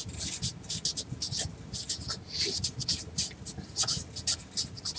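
Marker pen writing on a whiteboard: a quick run of faint, short strokes as a word is written out letter by letter.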